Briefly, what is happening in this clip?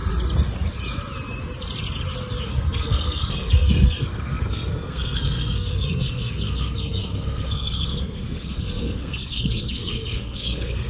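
Birds chirping and singing, with many short repeated calls, over a faint low rumble.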